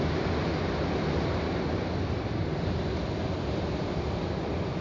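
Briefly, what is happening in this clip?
MR-73 rubber-tyred metro train heard from inside the car as it runs at speed through the tunnel: a steady, loud rolling rush with a deep rumble underneath.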